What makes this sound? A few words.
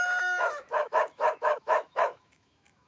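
rooster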